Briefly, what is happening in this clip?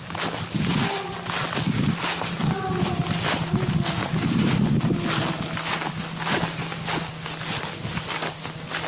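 Footsteps through dry pasture grass.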